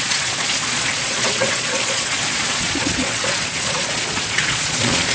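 Steady rain falling: an even hiss with many small drop taps scattered through it.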